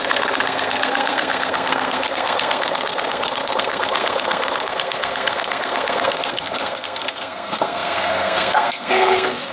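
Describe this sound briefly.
Richpeace automatic single-head pattern sewing machine stitching a quilted upholstery panel.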